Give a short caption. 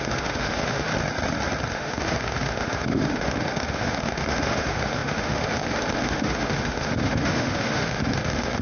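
Phantom Fireworks Radioactive Spark fountain burning with a steady rushing hiss of sparks and scattered crackles.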